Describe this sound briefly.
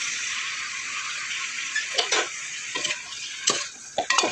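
Ginger, shallots and green chilies sizzling in an aluminium pot, stirred with a metal spoon.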